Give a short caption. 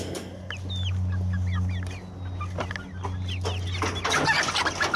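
Young chickens clucking and peeping in short rising and falling chirps, with a few sharp clicks from the wire dog cage. A steady low hum runs underneath.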